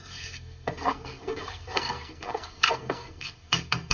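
A metal spoon stirring thick khichuri in a metal pot, clinking and scraping against the pot's sides and bottom in irregular strokes, with a run of louder knocks near the end.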